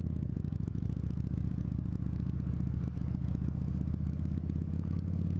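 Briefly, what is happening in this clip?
Harley-Davidson V-Rod Muscle's V-twin running through Vance & Hines Competition Series slip-on exhausts while riding slowly in traffic, heard through a microphone inside the rider's helmet.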